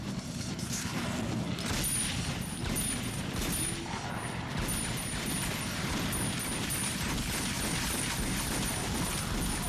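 Film sound of a semi-automatic pistol fired in rapid succession at attacking dogs. Sharp shots and booms come thick and fast from about two seconds in and run on, with a thin high tone flickering above them, until the pistol is emptied with its slide locked back.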